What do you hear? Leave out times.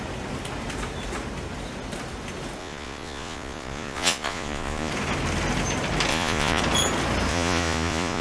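Vintage heritage tramcar running on street rails, heard from inside the cab: a steady low rumble of wheels and motors with occasional sharp knocks.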